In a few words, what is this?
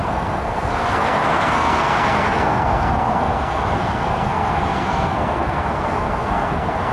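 road traffic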